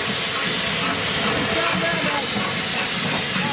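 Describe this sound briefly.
Steam hissing steadily and loudly from Southern Railway Lord Nelson class 4-6-0 No. 850.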